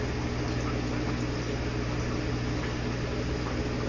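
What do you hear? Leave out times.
Aquarium filtration running: a steady electric hum with bubbling, trickling water.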